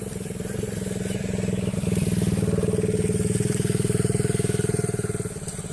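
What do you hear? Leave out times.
A motor vehicle engine with a steady hum.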